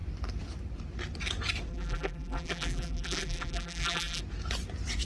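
Paper banknotes rustling and crinkling softly as a small stack of bills is handled and tucked into a clear cash envelope, with scattered faint crisp ticks.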